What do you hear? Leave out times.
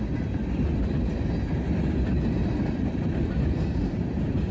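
Freight train of loaded tank cars rolling past.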